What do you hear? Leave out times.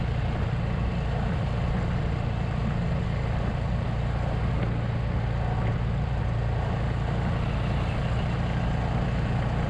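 Motorcycle engine running steadily at cruising speed on the open road, mixed with wind and tyre noise, as heard from a camera on a moving motorcycle.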